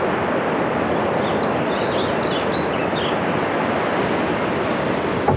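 A steady rushing noise of outdoor ambience, even in level throughout, with a few high bird chirps about one and a half to three seconds in.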